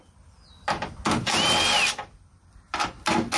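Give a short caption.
Cordless power driver spinning out the 10 mm radiator core support bolts in three short runs. Each run has a motor whine that climbs, holds and falls away. There are light clicks between the runs.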